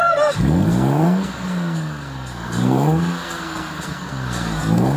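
BMW E34 525i's M50 inline-six, a stroker with its VANOS freshly repaired, revved three times through a Remus aftermarket exhaust. Each blip climbs quickly and falls back to idle.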